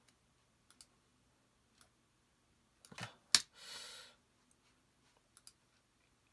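Computer mouse clicking now and then over a steady low hum, with a sharp click about three and a half seconds in followed by a short rustle.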